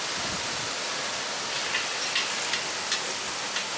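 Steady hiss of outdoor town-square ambience, with a handful of light, sharp clicks in the second half.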